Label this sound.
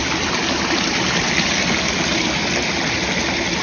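pond fountain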